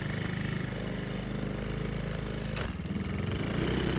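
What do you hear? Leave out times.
A few clicks and knocks.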